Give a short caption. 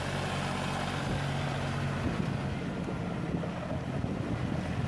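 Kubota L3560 tractor's 1.8-litre three-cylinder diesel engine running as the tractor drives across gravel. Its note rises and falls as the engine speed changes.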